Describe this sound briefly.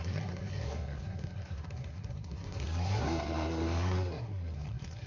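Giant-tyred lifted mud truck's engine revving hard in a series of long rising-and-falling swells as it climbs onto and crushes a car in the mud.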